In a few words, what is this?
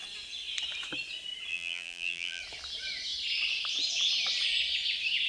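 birdsong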